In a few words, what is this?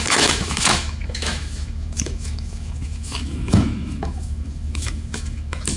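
card pack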